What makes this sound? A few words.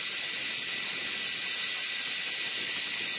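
rotary tool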